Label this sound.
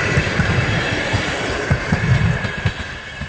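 train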